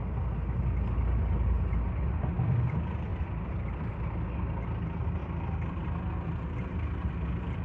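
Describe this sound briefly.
Owner-type jeep's engine running with road noise, heard from inside the cabin as it drives slowly.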